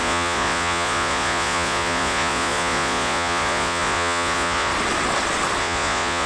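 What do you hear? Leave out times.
Heavy monsoon rain falling steadily, mixed with the rush of a flooded, fast-flowing stream: an even, unbroken hiss with a few faint drop ticks.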